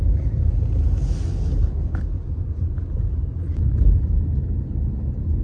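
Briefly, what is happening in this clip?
Steady low rumble of a moving vehicle.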